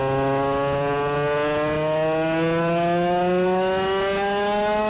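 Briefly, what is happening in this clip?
Tuned two-stroke Derbi Euro 3 moped engine making a full-throttle pull on a roller dyno.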